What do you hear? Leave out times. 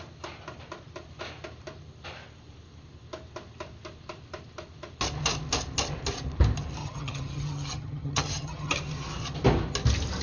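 Kitchen prep clatter: utensils, dishes and pans knocking now and then over a steady low hum of kitchen equipment.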